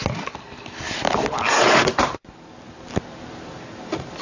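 Hands handling a cardboard box and its packaging: a run of clicks and knocks, then a loud rustling scrape about a second in. It cuts off abruptly near the middle, leaving quieter room tone with a few faint taps.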